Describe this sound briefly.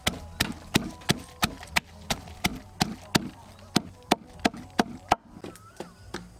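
A knife or cleaver chopping on a wooden cutting board.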